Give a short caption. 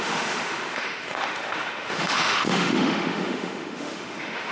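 Ice hockey shooting drill.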